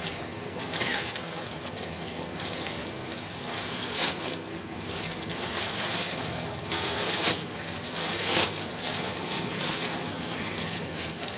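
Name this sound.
plastic bag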